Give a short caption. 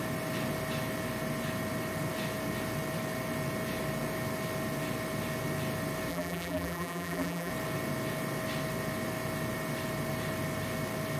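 Machinery running steadily.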